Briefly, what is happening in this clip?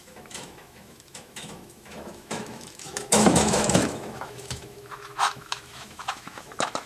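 Lop-eared pet rabbit eating from a plastic food bowl: quick crunching chews with small clicks, and three louder bursts of rustling and knocking against the bowl.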